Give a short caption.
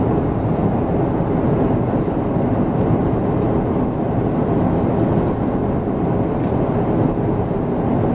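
Steady roar inside an Airbus A340-600's passenger cabin on approach: the Rolls-Royce Trent 500 engines and the airflow over the fuselage, heard through the cabin wall as a low, even rumble that holds constant.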